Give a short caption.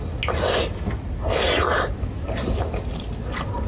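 Eating by hand: fingers squishing and mixing rice and dal on a steel plate, with wet chewing and lip smacking.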